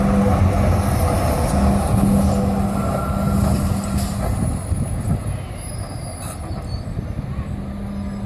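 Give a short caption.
A De Lijn coast tram, a BN articulated tram, passes close by on street track, its wheels rumbling on the rails under a steady low hum.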